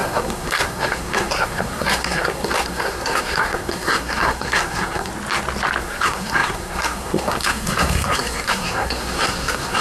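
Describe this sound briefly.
A person biting and chewing stir-fried kimchi with soft tofu: a steady run of short, crisp crunches from the crunchy kimchi.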